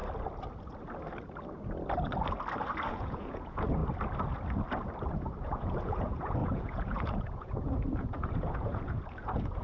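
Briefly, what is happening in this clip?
Water rushing and splashing along a one-person outrigger canoe's hull as it is paddled through choppy sea, with paddle strokes dipping into the water.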